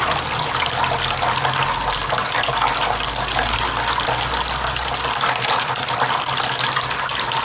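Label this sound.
water fountain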